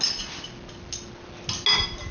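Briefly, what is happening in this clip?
Metal spoons clinking and clattering as they are picked up from a small table: a handful of separate short clinks.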